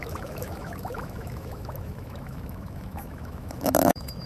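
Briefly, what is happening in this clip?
Rain runoff pouring steadily out of a French drain's outlet pipe through a curb opening and splashing into the street gutter, the drain carrying off a strong flow collected from the yard.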